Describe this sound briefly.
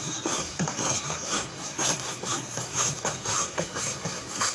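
Rasp scraping along a hickory axe handle in quick repeated strokes, shaping the wood.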